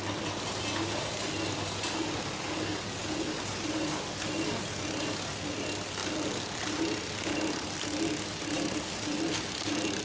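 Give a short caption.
Automatic feeding and flow-wrap packing machine running.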